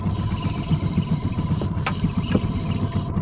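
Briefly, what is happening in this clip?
Small boat's motor running steadily at low speed, a continuous rumble with a thin, steady whine above it.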